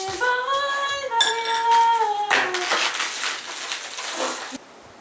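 Plastic wrap rustling and dishes clinking as delivery food bowls are unwrapped, with a voice holding a few stepped, rising sung notes for the first two and a half seconds. The rustle and clatter carry on alone, then cut off abruptly to a quiet background near the end.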